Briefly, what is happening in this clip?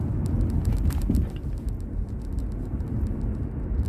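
Steady low rumble of a car driving, heard from inside the car: tyre and engine noise.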